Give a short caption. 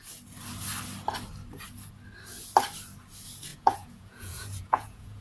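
Bun dough being kneaded by hand on a wooden board: soft pushing and rubbing.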